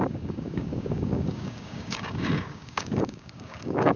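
Kick scooter wheels rolling over rough asphalt, a continuous gritty rumble, with a few sharp knocks, the loudest near the end.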